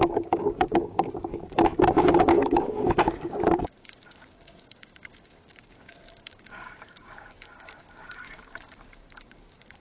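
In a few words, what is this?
water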